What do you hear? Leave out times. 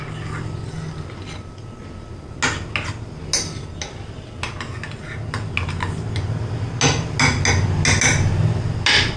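Metal spoon stirring curd rice in a glass bowl.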